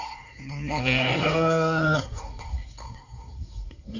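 Goats bleating in long, wavering calls: one bleat about half a second in, with a second animal calling lower at the same time, and another starting near the end.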